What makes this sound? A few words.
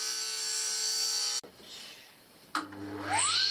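table saw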